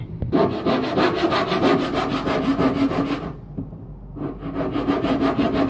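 A saw cutting through an 8-inch cardboard concrete form tube: a dense, fast, even rasping that eases off briefly a little past halfway, picks up again, and cuts off suddenly near the end.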